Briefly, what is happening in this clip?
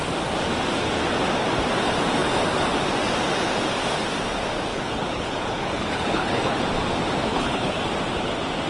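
Ocean surf.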